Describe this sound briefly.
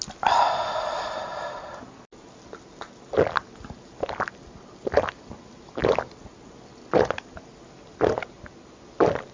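Close-miked gulping as a person downs a glass of drink in one go.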